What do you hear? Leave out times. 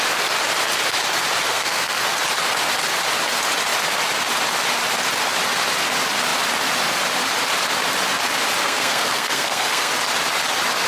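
Steady rain falling, from an added rain-sounds ambience track.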